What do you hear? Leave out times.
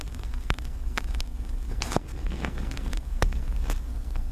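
Crackling static.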